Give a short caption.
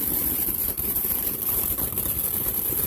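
Ground fountain firework burning.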